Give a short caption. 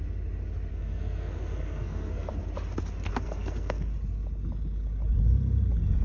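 Four-wheel-drive vehicle crawling over a rough dirt track, its engine and tyres making a steady low rumble heard from inside the cabin, with scattered sharp clicks and knocks.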